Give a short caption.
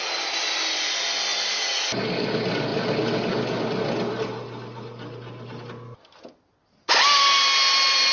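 Drill press running and boring through steel channel iron, its motor whine rising as it spins up. The sound comes in several stretches that change abruptly.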